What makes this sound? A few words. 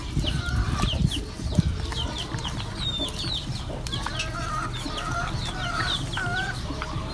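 chicken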